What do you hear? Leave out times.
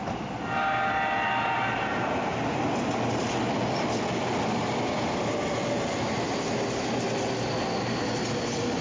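Seibu electric commuter train arriving.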